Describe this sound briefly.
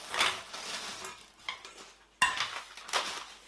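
Okra pods tipped from a plastic bag into a stainless-steel colander, with rustling and sharp metallic clatters and knocks.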